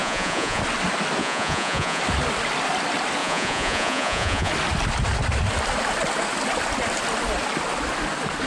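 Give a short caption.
Shallow rocky stream running over stones: a steady rushing babble.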